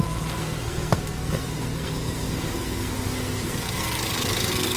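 Ford 1.6L EcoBoost turbocharged four-cylinder idling steadily, with a couple of light clicks about a second in. It grows a little brighter and louder near the end.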